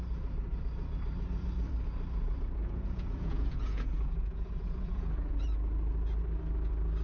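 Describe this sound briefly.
Valmet farm tractor's diesel engine running steadily, with a few short knocks and clatters along the way.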